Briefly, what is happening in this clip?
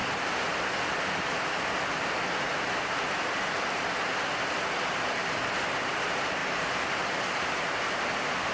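Heavy rain falling steadily: a loud, even rush of sound with no let-up.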